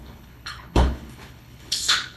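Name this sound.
cutlery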